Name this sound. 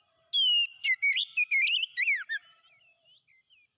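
magpie-robin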